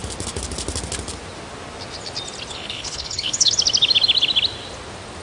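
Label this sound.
bird chirps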